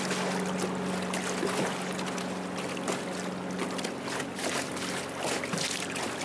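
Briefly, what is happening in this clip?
Boat motor running with a steady hum as the boat moves across open water, with short splashes of water against the hull and wind noise on the microphone.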